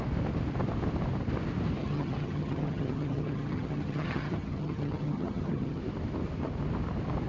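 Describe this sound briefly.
Loud, steady wind rumble buffeting the microphone of a camera moving along a road at speed.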